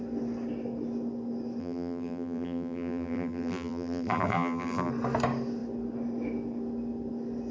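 A steady low hum in a small room, with a woman's voice murmuring briefly about halfway through.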